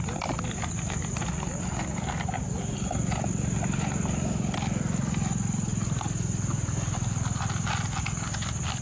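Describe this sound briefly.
Stray dogs eating dry kibble from plastic bowls.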